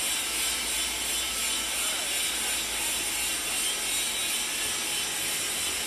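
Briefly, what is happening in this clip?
Steady loud hiss in a welding shop while a stainless steel pipe joint is arc welded.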